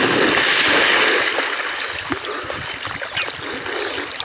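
Water splashing and rushing. It starts loud and suddenly, fades over about two seconds, and then goes on as a faint steady trickle.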